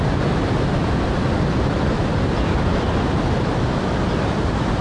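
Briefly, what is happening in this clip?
Steady wind rumbling on the microphone over the wash of surf against the jetty rocks.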